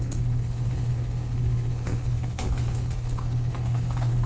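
Scattered light clicks, most of them from about two seconds in, over a steady low hum.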